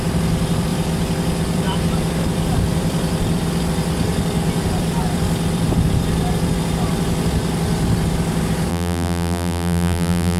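Water bus engine running steadily as the boat cruises, a constant low drone that does not change in pitch or level.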